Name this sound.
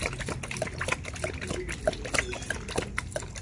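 dog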